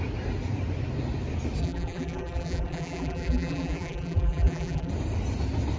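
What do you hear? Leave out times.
Double-stack intermodal freight train's container well cars rolling past: a steady rumble and clatter of steel wheels on the rail.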